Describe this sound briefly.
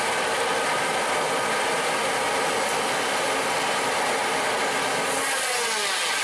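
Tracked feller buncher with a disc-saw felling head working: diesel engine, hydraulics and the spinning saw disc run steadily with a constant whine.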